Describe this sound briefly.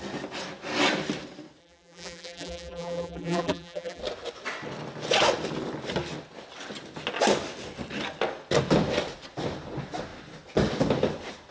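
Straps being pulled through their buckles and cinched tight: irregular scraping, zipping pulls of webbing with a few sharper clacks.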